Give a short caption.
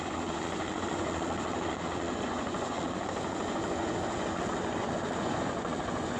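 Bell 206-series turbine helicopter with a two-bladed main rotor, running steadily as it hovers in and sets down on the helipad.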